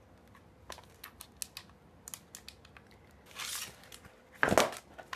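A sheet of skateboard grip tape being handled and pressed flat: scattered crinkles and clicks, a scratchy rustle a little before three and a half seconds in, and a louder scrape about four and a half seconds in.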